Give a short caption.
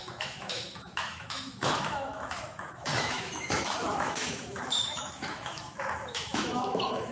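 Table tennis ball clicking off the rubber-faced paddles and the tabletop in quick runs of sharp pings, with pauses between points.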